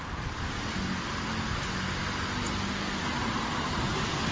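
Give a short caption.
Street traffic: a motor vehicle's low, steady rumble, growing gradually louder as it approaches.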